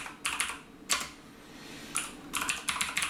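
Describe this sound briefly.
Typing on a computer keyboard.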